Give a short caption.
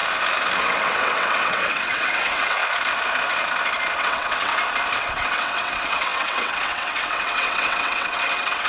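Metal lathe running steadily while a 1/4-inch pilot drill bit in the tailstock chuck bores into the spinning workpiece.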